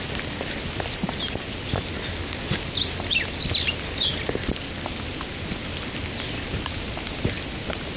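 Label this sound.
birds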